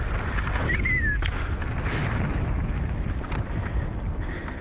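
Wind buffeting the ride camera's microphone over the rumble of a mountain bike's knobby tyres rolling on dirt and gravel, with a couple of sharp knocks from the bike and a brief high squeal about a second in.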